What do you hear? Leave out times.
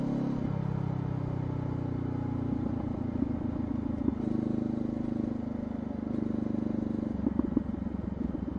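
Honda CBR500R's parallel-twin engine through a LeoVince GP Corsa exhaust with no dB killer, heard from the rider's seat while slowing.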